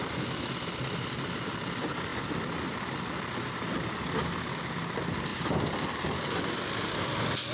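Automated side-loader garbage truck running hard as its hydraulic arm empties a cart into the hopper and lowers it, with two sharp metal knocks about five and a half seconds in and near the end.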